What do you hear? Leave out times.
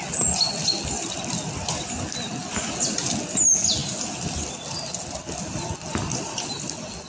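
Songbirds calling over a steady background of a small brook running with meltwater.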